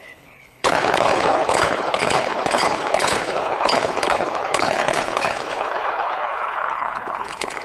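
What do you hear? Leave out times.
Two handguns fired in rapid, overlapping strings against steel plate targets, with the steel ringing on hits.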